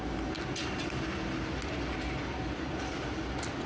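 Steady worksite background noise with a scattering of sharp clicks and knocks, about seven in four seconds, from plastic turf-protection floor panels being carried, set down and locked together.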